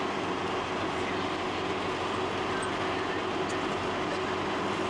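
Steady engine and road noise of a moving vehicle, heard from inside the cabin, with an even low hum under it.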